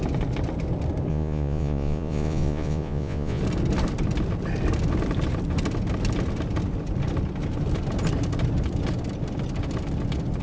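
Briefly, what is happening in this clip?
Car cabin noise while driving slowly over badly potholed, patched asphalt: a steady low road rumble with frequent knocks and rattles as the wheels drop into and climb out of the holes.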